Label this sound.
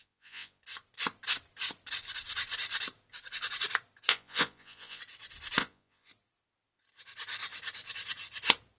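scraping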